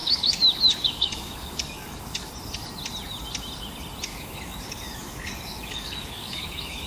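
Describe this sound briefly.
Songbirds singing.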